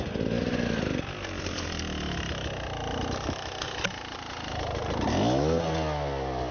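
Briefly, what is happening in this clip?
Beta enduro dirt bike engine revving up and down over and over under load on a steep rocky climb.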